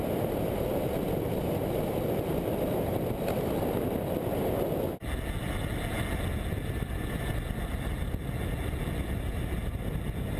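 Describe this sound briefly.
Steady rushing wind and road noise from riding a bicycle on pavement, heard through a GoPro's mic.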